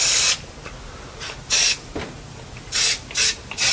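Aerosol spray paint can sprayed in short hissing bursts onto the water in a tub, laying down paint for hydro dipping: five bursts, the first the longest at about half a second, then one short one and three quick ones near the end.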